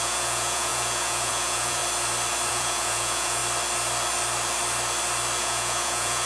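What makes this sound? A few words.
vacuum pump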